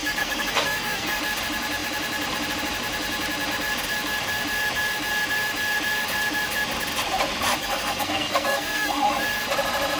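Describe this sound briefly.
Prusa MK4 3D printer printing fast on input-shaping firmware.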